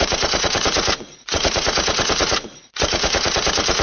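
Automatic rifle fire in three long bursts of rapid, evenly spaced shots, about eight to ten a second, with short pauses between bursts.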